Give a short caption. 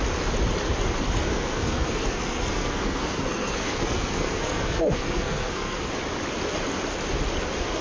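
Shallow, fast river rushing steadily over rocks.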